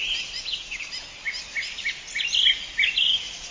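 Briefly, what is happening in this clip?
A chorus of many small birds chirping and calling over one another: dense short notes mixed with quick downward-sweeping whistles.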